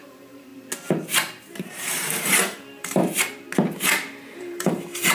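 Filling knife scraping filler onto a plaster edge in short strokes, roughly two a second, with one longer drawn-out scrape about one and a half seconds in.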